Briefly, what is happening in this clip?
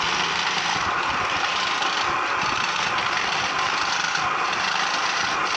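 Scroll saw running, its fine reciprocating blade cutting through a carved wooden panel to pierce out the lettering.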